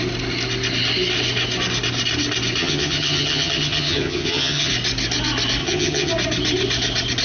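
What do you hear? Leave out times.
Colored pencil scribbling on paper.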